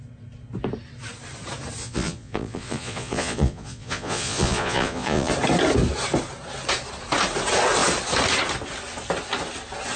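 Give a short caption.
Cloth rubbing and scraping directly against the camera's microphone, with scattered knocks and rustles of handling.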